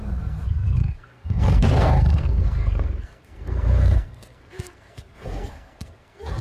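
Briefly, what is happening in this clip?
Giant gorilla roaring in a film soundtrack.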